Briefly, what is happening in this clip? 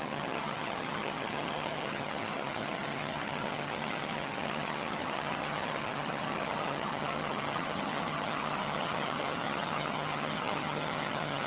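Stream rushing over rocks in shallow rapids.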